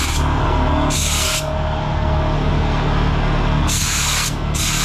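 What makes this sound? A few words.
spray gun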